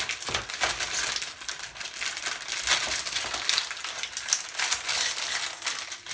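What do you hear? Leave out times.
Clear plastic parts bag crinkling as thin laser-cut plywood kit pieces are pulled out of it, with many small clicks and clacks of the wooden parts.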